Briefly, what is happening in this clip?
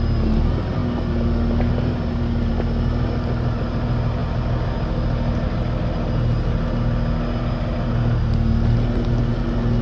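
Volvo L120H wheel loader's diesel engine running steadily as the machine turns and manoeuvres.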